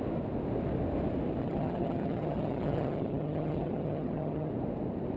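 Wind buffeting an action camera's microphone during a tandem paraglider flight: a steady, low rush of noise with no distinct events.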